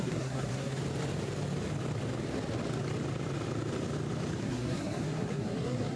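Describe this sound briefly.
Motorcycle engine running at a steady cruise, with steady wind and road noise.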